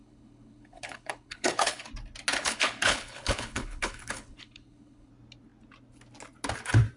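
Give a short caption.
A VHS cassette and its case being handled and set back on a pile of tapes: a string of plastic clicks, taps and scrapes in two spells.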